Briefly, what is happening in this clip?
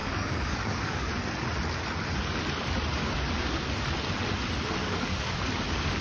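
Fountain jets splashing steadily into the pool below them.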